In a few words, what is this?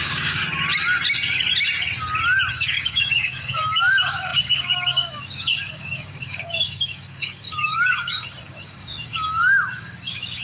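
cuckoo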